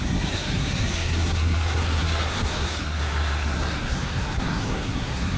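Distant jet airliner on the runway: a low, steady rumble that eases off about three and a half seconds in, with wind noise on the microphone.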